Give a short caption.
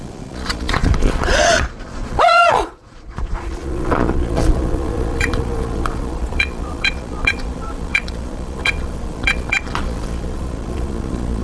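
Cordless phone keypad beeping as a number is dialed: about ten short beeps in quick, uneven succession. Before it, a loud swooping tone that rises and falls in pitch.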